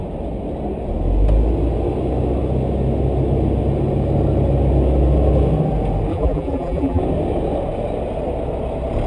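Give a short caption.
A race car's engine running, heard from the camera on the inside of the door.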